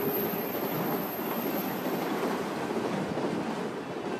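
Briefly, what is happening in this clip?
Autorack freight cars rolling past on steel wheels, a dense steady rumble and rattle on the rails.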